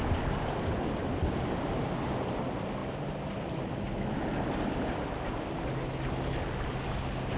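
Ocean surf washing on the beach, with wind rumbling on the microphone.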